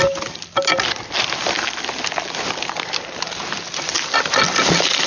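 A steel cant hook knocks into a log with a short metallic ring, then the log is levered and rolled off a pile, bark and debris crackling and crunching with irregular knocks. The bark is loose and crumbling off the old log.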